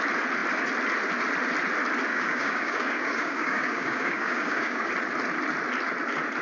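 Audience applauding: a steady round of clapping from many hands at once.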